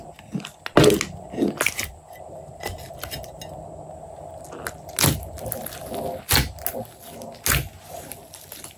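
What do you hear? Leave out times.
Hands squishing and kneading clear slime mixed with modelling clay, giving irregular sticky pops, clicks and crackles.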